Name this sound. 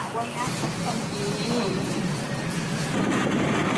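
street noise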